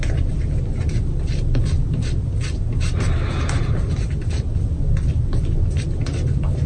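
Boar-bristle shaving brush painting and working thick shaving-soap lather across a cheek: quick, soft scratchy brush strokes several times a second. A steady low hum lies underneath.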